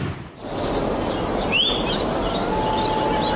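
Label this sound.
bird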